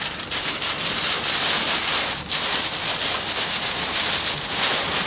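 Wind-driven rain pelting the car's windshield and body, heard from inside the closed car: a dense, steady hiss full of small rapid hits, brought by the strong wind rushing in beside the tornado.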